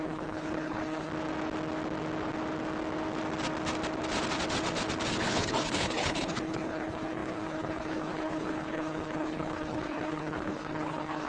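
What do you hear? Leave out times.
Steady drone of a Skywalker FPV plane's electric motor and propeller at constant throttle, heard through the analogue video link's audio with a hiss under it. Bursts of radio static break in.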